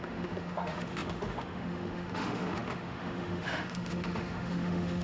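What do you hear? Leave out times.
Konjac paste being kneaded in a mixing trough by the 'bata-neri' method: a machine hums steadily while the thick paste makes irregular flapping, slapping noises ('bata-bata'). The slapping works a mass of tiny air bubbles into the konnyaku.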